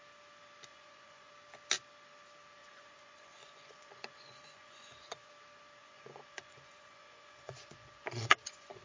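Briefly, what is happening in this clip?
Plywood panels knocking and clattering as they are handled and screwed together, with short bursts from a Makita cordless impact driver.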